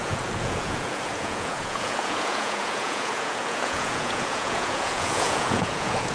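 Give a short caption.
Steady rush of wind and water around a sailing yacht under way, with wind buffeting the microphone.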